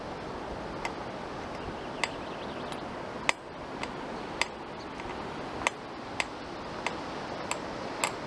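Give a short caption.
Steady rush of ocean surf breaking on the beach below.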